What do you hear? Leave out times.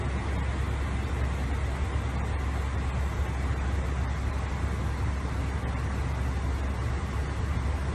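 Steady rushing cockpit noise of an airliner cruising at high altitude.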